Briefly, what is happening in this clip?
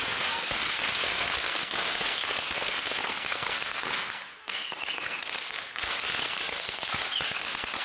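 Ground firework burning on the pavement, crackling densely and continuously with rapid sharp pops.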